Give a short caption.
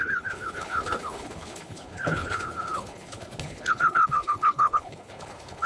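Pigeons in a loft.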